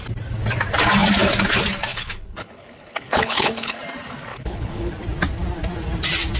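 A car rolling slowly over small objects on pavement. The engine and tyres rumble low under bursts of crackling and crunching. About two and a half seconds in it drops suddenly to near quiet, followed by one sharp crunch.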